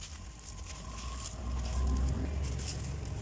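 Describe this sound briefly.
Gritty crunching and crackling as hands crumble dusty grainy bajri (sand) chunks into a metal basin of water and churn them into a wet slurry, with sloshing.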